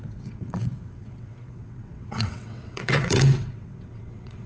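Small outboard carburetor parts handled on a workbench: a few light clicks, then a louder knock about three seconds in.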